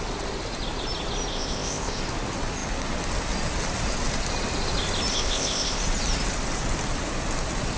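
Steady outdoor background hiss, with a small bird giving a short, high call twice, about four seconds apart.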